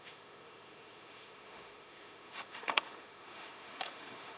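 Steady outdoor background with a faint, even insect drone, broken by two short, sharp clicks about two and a half and three and a half seconds in.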